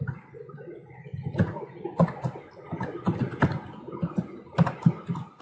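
Computer keyboard being typed on: irregular keystroke clicks, sparse for the first second or so, then quicker runs of strokes.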